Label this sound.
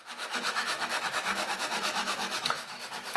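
hand saw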